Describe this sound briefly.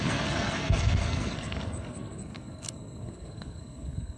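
Aerial fireworks display: about seven sharp booms of shells bursting, each rolling on in a long echo.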